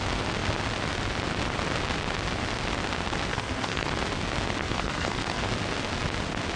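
Steady hiss with scattered faint clicks and crackles: the empty soundtrack of a silent archive newsreel film, carrying no recorded sound.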